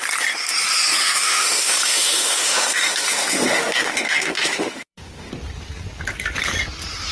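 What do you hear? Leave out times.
Burning aerosol spray cans: a hissing, crackling jet of flame with many sharp pops.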